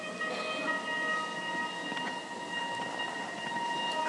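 A drone of several steady held tones over a low murmur of hall noise, in the dark before a concert set begins.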